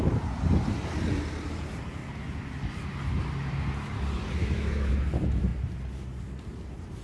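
A car passing on the street: engine hum and tyre hiss swell to a peak about four and a half seconds in, then fade, with wind buffeting the microphone.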